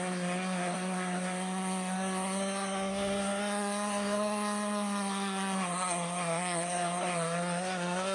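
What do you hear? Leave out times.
Diesel pickup truck engine held at high, steady revs while it pulls a weight-transfer sled.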